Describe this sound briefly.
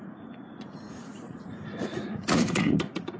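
A 2010 Volkswagen Tiguan's rear liftgate being shut.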